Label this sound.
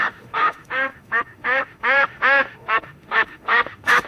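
waterfowl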